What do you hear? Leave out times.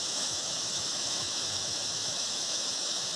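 Tall waterfall plunging into its pool: a steady, unbroken rush of falling water.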